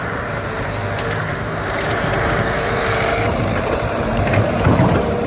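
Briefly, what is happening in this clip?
Caterpillar E120B hydraulic excavator's diesel engine running steadily under load.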